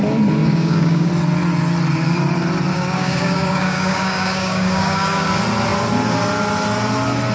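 Engines of a field of dirt-track race cars running around the oval together, several engine notes overlapping and drifting slightly up and down as the cars circle.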